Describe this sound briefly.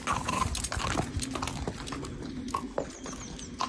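A horse's hooves clip-clopping at a walk on a paved lane.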